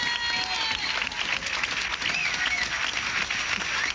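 Audience applause: many hands clapping in a dense, even patter.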